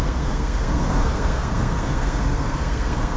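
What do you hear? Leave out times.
Steady low rumble of a car's engine and tyres on the road, heard from inside the cabin while cruising at a constant speed.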